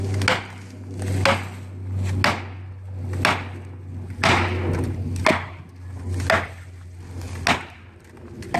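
Steady hammer strikes driving a felling wedge into the back cut of a large poplar, about one sharp blow a second, about ten in all, to lift the tree and tip it over.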